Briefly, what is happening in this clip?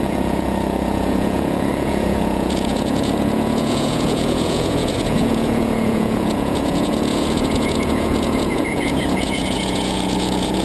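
Rental go-kart engine running flat out around a track, its pitch rising and falling as the kart slows for corners and accelerates out of them. It is heard close up from a camera mounted on the kart's own fairing.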